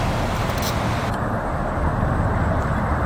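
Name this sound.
ship engine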